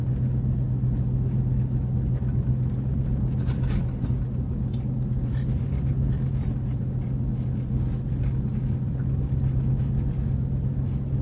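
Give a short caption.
Steady low drone of a Chevy Avalanche's V8 engine and road noise heard inside the cab while cruising at an even speed.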